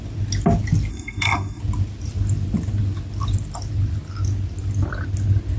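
Tepache being poured from a jug into a glass of ice cubes: faint liquid trickling and splashing over the ice, with two sharp ticks in the first second and a half and scattered small crackles after.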